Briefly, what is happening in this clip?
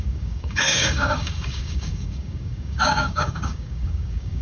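A woman gasping and breathing hard in shock: a series of short, breathy gasps, some with a faint voice in them, with quieter pauses between.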